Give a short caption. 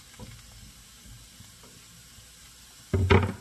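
Cabbage and Brussels sprouts sizzling in a hot frying pan as a spatula turns them for a hard sear.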